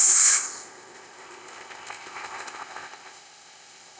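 Hot, freshly cast lead in its mould quenched in cold water: a loud steam hiss that drops away under a second in to a quieter sizzle, which fades out a couple of seconds later.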